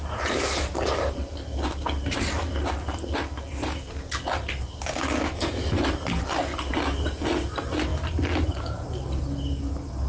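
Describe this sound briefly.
Close-miked chewing and wet mouth smacks of a person eating pork ribs curry and rice by hand.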